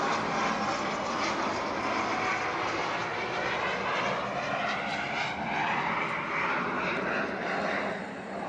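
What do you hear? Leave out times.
Twin-engine business jet flying low on approach with its gear down.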